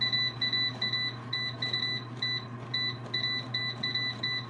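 Ultrean air fryer's control panel beeping rapidly, about four short high beeps a second, as the cooking timer is stepped up minute by minute. A steady low hum runs underneath.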